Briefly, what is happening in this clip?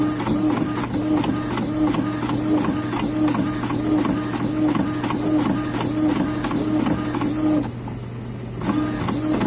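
Epson XP-series inkjet printer printing.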